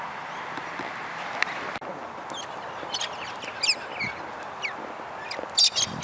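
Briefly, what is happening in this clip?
Galahs (pink-and-grey cockatoos) in a feeding flock calling.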